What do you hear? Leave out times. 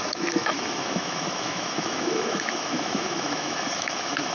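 Underwater sound in a pool.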